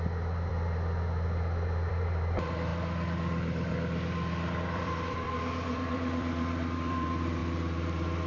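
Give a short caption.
Lamborghini Gallardo V10, an Underground Racing build, idling steadily.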